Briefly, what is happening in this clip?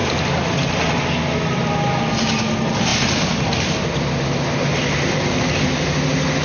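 Cabin sound of a Mercedes-Benz O405N2 city bus under way: its Mercedes-Benz OM447hLA turbo diesel straight-six runs steadily through the ZF 4HP 500 automatic gearbox.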